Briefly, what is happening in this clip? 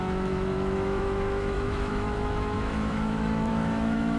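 MG ZR 170 race car's K-series four-cylinder engine at full racing effort. The revs climb in long pulls and drop sharply at each gear change.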